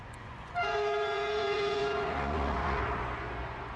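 MÁV M62 diesel locomotive's horn sounding one steady blast of about a second and a half, starting about a second in, warning for the level crossing. A low rumble carries on underneath as the blast dies away.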